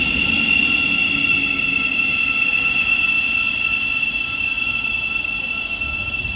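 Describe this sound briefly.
A Thameslink Class 700 electric multiple unit pulling away, its traction equipment giving a steady high whine over a low rumble of wheels on rails, fading as the train recedes.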